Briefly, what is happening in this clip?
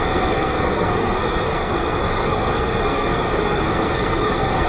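Turbocharged Mazda MX-5 Mk1 engine (TD04 turbo) running at a steady speed, heard from inside the engine bay as a loud, even rushing noise with no revving.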